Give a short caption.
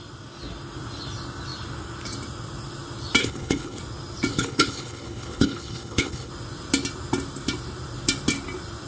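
Popcorn kernels heating in oil in a covered pot.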